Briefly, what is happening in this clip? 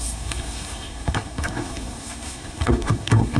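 Posca paint marker's nib tapped and dragged on a pad of sticky notes.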